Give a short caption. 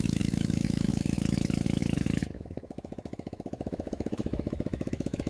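Small engine running steadily with a fast, even firing beat.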